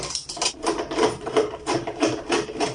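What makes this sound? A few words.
ratchet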